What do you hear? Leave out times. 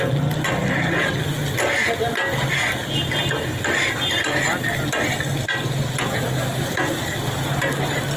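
Two flat metal spatulas chopping and scraping on a large hot griddle (tawa), clacking rapidly and unevenly against the metal while oil and minced meat sizzle: the clatter of katakut being cooked.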